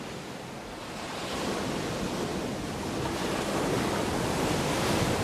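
Ocean surf sound, a steady rushing wash of waves that grows gradually louder.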